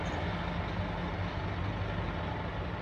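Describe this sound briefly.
Scania horsebox truck's diesel engine running as the truck rolls slowly past, exhausting through twin side pipes.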